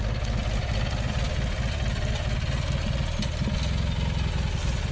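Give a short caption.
Craftsman lawn tractor's engine running steadily under load as the mower crawls over logs and rough ground.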